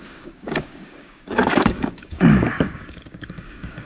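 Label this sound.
kayak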